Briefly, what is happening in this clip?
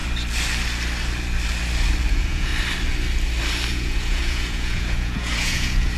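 Outboard motor running steadily as a rigid inflatable boat speeds over choppy sea, with spray hissing and the hull slapping the waves.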